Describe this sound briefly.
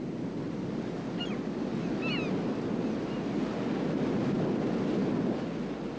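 Surf washing steadily onto a sandy beach.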